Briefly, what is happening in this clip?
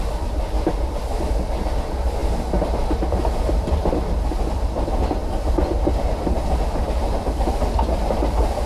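Nilgiri Mountain Railway train running along its metre-gauge track: a steady, muffled rumble of wheels on rails.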